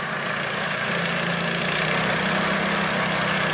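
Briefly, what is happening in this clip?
Portable bandsaw mill's engine idling.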